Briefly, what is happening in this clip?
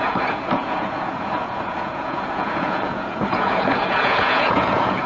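Rolling rattle of a G scale garden-railway train heard from a camera riding on a wagon, with scattered sharp clicks of wheels on the track.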